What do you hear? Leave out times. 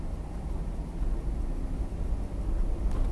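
Car driving: a steady low rumble of road and engine noise heard from inside the cabin.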